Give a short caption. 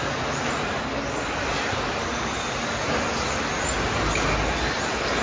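1:10 electric RC touring cars racing, their brushless motors giving high-pitched whines that rise and fall again and again as the cars accelerate and brake around the track, over a steady noisy background.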